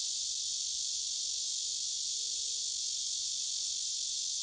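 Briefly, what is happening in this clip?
Male cicada singing.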